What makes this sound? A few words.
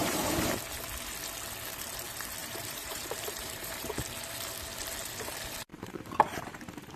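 boiling syrup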